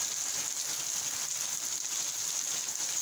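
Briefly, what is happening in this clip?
Heavy rain falling steadily on a wet street, an even hiss with no let-up.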